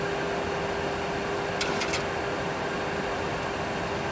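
Steady flight-deck background noise of a Boeing 737 Classic full flight simulator in the climb: an even rush with a constant hum through it. A few brief clicks come about two seconds in.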